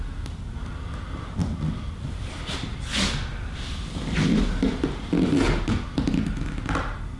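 A person breathing hard under another person's body weight: a breathy exhale about three seconds in, then a louder cluster of strained breaths with soft thuds and clothing and cushion rustle around four and a half to five and a half seconds in.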